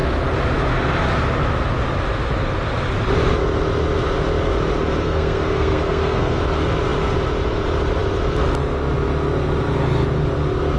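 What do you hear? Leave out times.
Motorcycle engine running steadily at an easy riding pace.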